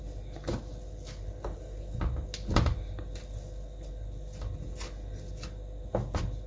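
Hands pressing and patting soft cake dough into a round metal baking pan: faint rubbing with scattered soft taps, the loudest about two and a half seconds in.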